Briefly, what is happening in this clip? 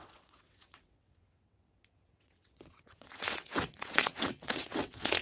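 Hands squeezing, pressing and stretching crunchy foam-bead slime: sticky crackling and crunching. It comes in three bouts with quiet pauses between them.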